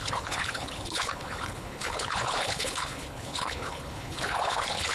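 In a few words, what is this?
water splashing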